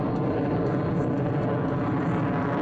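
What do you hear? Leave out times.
Loud, steady engine noise from an F-22 Raptor's twin Pratt & Whitney F119 turbofans during a low display pass.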